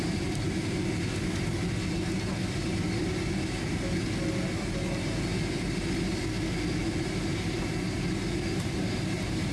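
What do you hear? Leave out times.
Boeing 767 jet engines running, heard from inside the cabin as a steady, loud roar with a faint whine.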